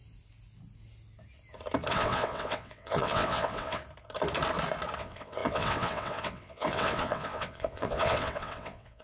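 Recoil starter of a Parsun 4 four-stroke outboard pulled seven times in quick succession, starting about one and a half seconds in. Each pull turns the engine over without firing, because the spark plug has been replaced by a compression gauge, and the pulls build up a dry compression reading.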